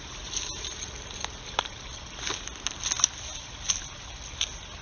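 Footsteps crunching through dry grass and brush, a string of irregular crackles and snaps over a steady low wind rumble on the microphone.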